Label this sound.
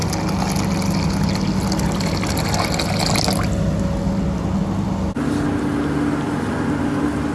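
water pouring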